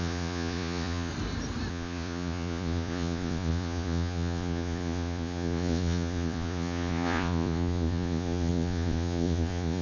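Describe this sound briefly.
Steady engine and road noise inside a car's cabin while it drives along at an even speed.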